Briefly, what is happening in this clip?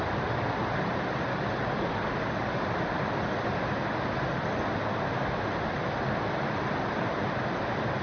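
Steady rush of a shallow river flowing around stepping stones.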